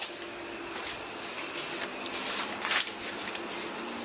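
Sheets of paper rustling and being handled, with a few short knocks, over a steady low hum from the big Océ photocopier, which is running while it warms up.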